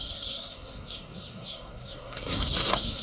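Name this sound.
bird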